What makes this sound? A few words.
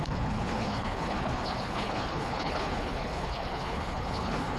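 train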